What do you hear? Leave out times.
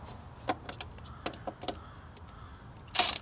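Scattered light clicks and knocks of tools being handled.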